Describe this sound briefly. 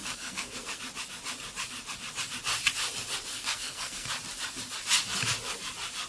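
A baren rubbed in quick, even strokes over the back of printing paper laid on an inked lino block: a faint, dry, scratchy rubbing as the ink is transferred to the paper.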